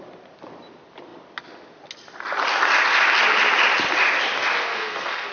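Audience applauding in a concert hall: a few faint clicks, then clapping that swells about two seconds in and fades away near the end.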